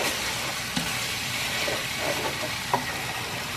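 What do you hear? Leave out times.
Half-cooked rice being stirred into sizzling jambalaya in a large frying pan with a wooden spoon: a steady sizzle with scraping, and the spoon knocking sharply against the pan several times.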